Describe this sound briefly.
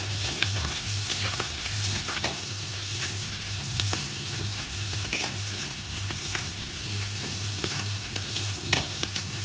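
Oil sizzling in an aluminium wok as fish pieces and chopped aromatics are stir-fried, with a metal spatula scraping and clicking against the pan.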